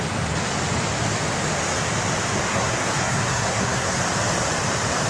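Steady rush of a shallow mountain river running fast over boulders and rapids, an even hiss of water with a low rumble underneath.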